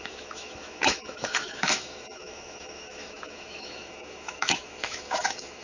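Stiff Topps Chrome trading cards being slid and flipped through by hand, giving a few sharp clicks and soft rustles with a quiet stretch in the middle.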